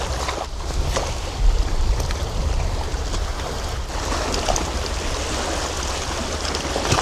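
Sea water washing and splashing against a rocky shore, with wind rumbling on the microphone and a brief louder jolt about one and a half seconds in.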